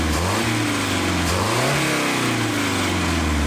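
Boat's sterndrive engine running on its first revival after years of neglect, revving up and then dropping back about halfway through. It is running well.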